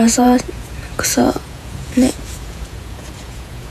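A young woman's voice murmurs briefly at the very start, followed by a couple of short soft breathy, whispered sounds, then quiet room tone.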